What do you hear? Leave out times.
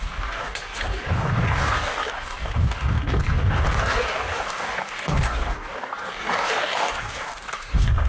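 Paddle board paddle dipping and pulling through calm water in repeated strokes, with splashing and dripping, while gusts of wind now and then rumble on the microphone.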